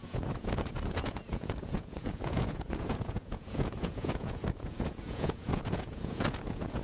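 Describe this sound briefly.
Loud wind buffeting the microphone on an open jet boat under way, over the steady noise of the boat's engine and water rushing past the hull.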